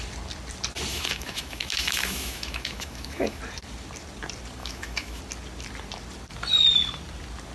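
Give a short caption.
Domestic cat eating wet canned cat food: faint chewing and licking clicks throughout.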